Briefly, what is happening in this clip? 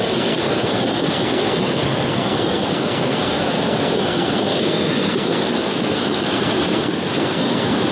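Heavy rain pouring, with rainwater running over the ground: a dense, steady hiss.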